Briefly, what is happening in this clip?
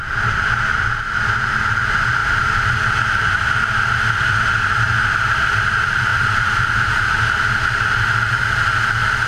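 Steady rushing noise of travel at speed over snow on an action camera. It holds one unchanging pitch, with a low rumble under it, throughout.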